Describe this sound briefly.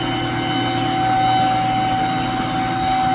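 Steady low machine hum with a thin high whine over it.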